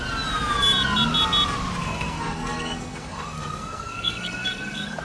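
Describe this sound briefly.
A siren wailing in one slow fall and rise of pitch, over a low steady background rumble.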